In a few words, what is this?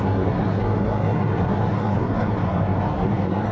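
bus engine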